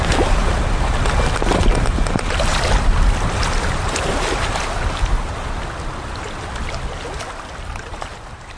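Small sea waves lapping and splashing against black volcanic rocks along a calm shore, with wind rumbling on the microphone. The sound fades out gradually over the second half.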